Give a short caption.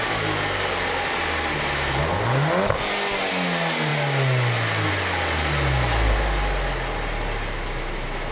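Exhaust of an Audi B7 A4 2.0T turbocharged four-cylinder, stock exhaust with an 034 high-flow catalytic converter and a Stage 2 APR tune.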